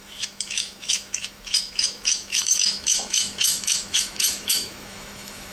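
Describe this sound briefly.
Worm screw of a 6–68 mm wide-jaw cast adjustable wrench being rolled with a thumb to open the jaw, giving a run of small metallic clicks.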